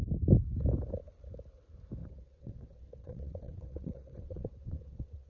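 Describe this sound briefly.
Wind buffeting the microphone in irregular low, rumbling thumps.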